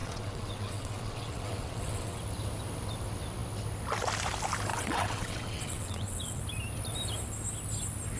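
Steady low rumble of wind on the microphone. A brief louder scuffle comes about four seconds in, followed by faint bird chirps.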